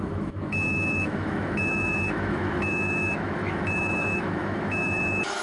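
Desktop motherboard's BIOS speaker sounding a repeating beep code: five high beeps, each about half a second long, about one a second, over the steady whir of the CPU cooler and power-supply fans. Repeating long beeps at power-on are the usual warning that the board cannot detect a working RAM stick.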